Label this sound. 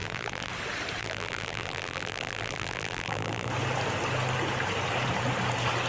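stream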